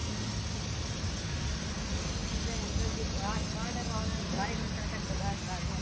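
Pressure washer jet spraying water onto a motorcycle, with a steady low machine hum under a spray hiss; faint voices come in about halfway through.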